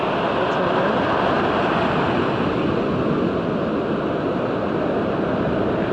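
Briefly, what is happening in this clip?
Ocean surf breaking and washing onto the beach, a steady wash of water noise.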